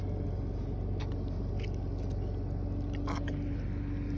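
A steady low motor drone with a thin hum over it, and a few short wet squelches and clicks of a hand digging in soft mud for razor clams, the loudest a little over three seconds in.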